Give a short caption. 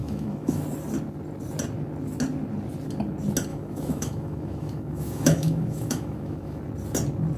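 A hand mixing dry flour in a stainless steel bowl: soft rubbing with irregular light metallic clinks and taps against the bowl, over a faint steady low hum.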